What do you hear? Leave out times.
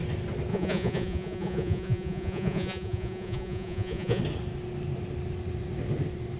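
Passenger train running at speed, heard from inside the carriage: a steady low rumble with a constant hum and irregular knocks and clicks from the wheels on the track.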